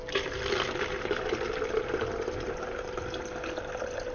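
Water poured from a plastic tub into a tall stack of plastic bottles, splashing as the bottle column fills. The pour starts about a third of a second in and then runs steadily, over a faint steady hum.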